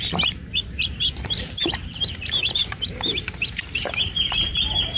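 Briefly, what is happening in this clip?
Many chicks peeping continuously in a dense, high-pitched chorus of short chirps.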